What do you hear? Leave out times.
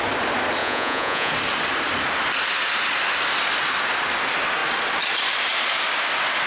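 Ice hockey rink ambience during play: a steady hiss of skates on the ice and hall noise, with a few faint knocks of sticks or puck.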